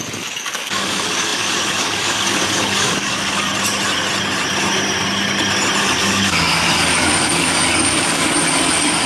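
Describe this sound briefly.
Metal lathe turning a steel hub ring, the cutting tool squealing against the metal over the machine's steady running noise. A few sharp metallic knocks stand out.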